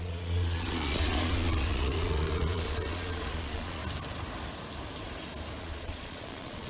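Thunder rumbling overhead, swelling about half a second in and fading slowly over several seconds, with rain hissing on a roof window.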